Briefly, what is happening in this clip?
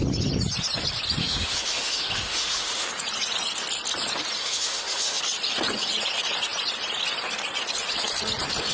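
Dense, continuous twittering of a large flock of caged European goldfinches.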